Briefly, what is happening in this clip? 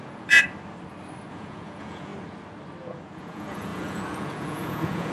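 Hitachi ZX870 large hydraulic excavator's diesel engine running as it works a loaded bucket.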